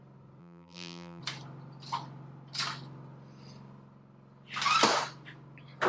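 Aluminum trim stock being handled and bent on a sheet-metal brake: a few light knocks and clicks, then louder scraping and rattling of the sheet metal from about four and a half seconds in, over a steady low hum.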